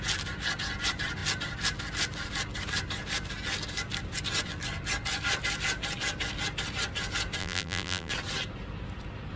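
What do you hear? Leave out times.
Sandpaper rubbed back and forth by hand over a stainless steel rod clamped in a vise, in fast scratchy strokes, smoothing the filed barbs of a fishing-slingshot arrow point.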